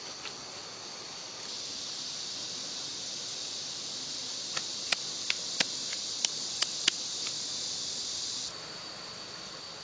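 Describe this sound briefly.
Steady high-pitched chorus of insects, its level and pitch shifting abruptly a few times. Over it come groups of sharp clicks and taps.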